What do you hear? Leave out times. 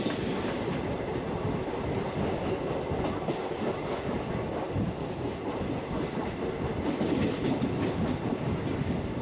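Passenger train running along the track, heard from its own moving coach: a steady, loud rumble of the wheels and rush of air, with rapid clicks from the wheels passing over rail joints.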